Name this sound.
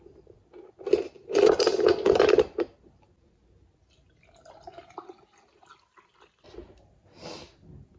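ice cubes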